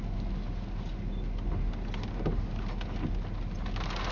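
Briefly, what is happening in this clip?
Steady low hum of a stopped vehicle's running engine, with a light patter of rain.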